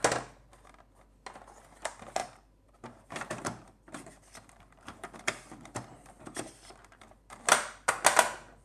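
Plastic shell pieces of a Fisher-Price Alpha Probe toy spaceship being handled and pressed together, giving irregular clicks and knocks, the loudest cluster near the end.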